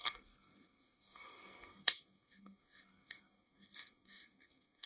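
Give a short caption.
Sharp plastic clicks and knocks from a hair straightener being handled, with soft rustling between them.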